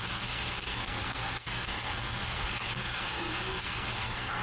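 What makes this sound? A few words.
frying food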